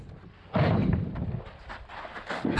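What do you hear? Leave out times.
Handgun shots fired close to the microphone.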